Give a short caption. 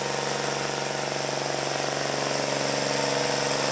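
Farm tractor's diesel engine running hard under heavy load as it drags a weight-transfer sled: a loud, steady, throbbing note whose pitch drifts slightly.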